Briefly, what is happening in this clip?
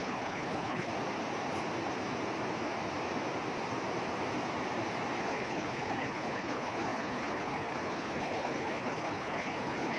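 Steady rushing of a rocky river's current.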